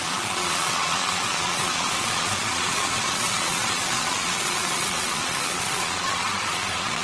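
PVC profile extrusion line machinery running in the workshop: a steady hum and hiss with no rhythm or sudden events.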